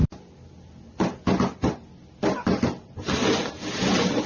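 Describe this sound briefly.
Plastic cups being slid, tapped and set down on a cardboard box top.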